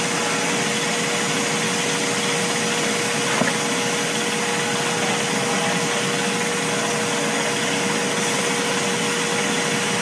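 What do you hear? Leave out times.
Guyson spindle-blast machine and its dust-collection system running: an even, steady hiss with a steady hum, broken by a couple of brief clicks.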